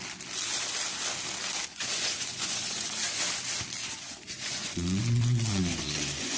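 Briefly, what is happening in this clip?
Plastic courier mailer bag crinkling and rustling as it is handled and cut open with scissors, with a few sharp snips.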